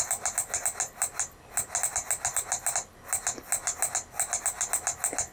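Rapid, evenly spaced mouse clicks, about seven a second, in three runs with short breaks about one and a half and three seconds in. They are the clicks that step a TI-84 emulator's trace cursor point by point along a graph.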